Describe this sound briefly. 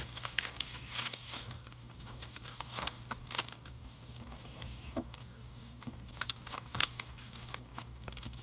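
A sheet of origami paper being folded and creased by hand: faint, irregular crinkling and rustling, with sharp little crackles as the folds are pressed flat.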